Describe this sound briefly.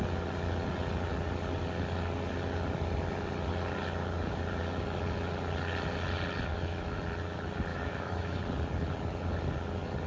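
Diesel train running, heard from a carriage window.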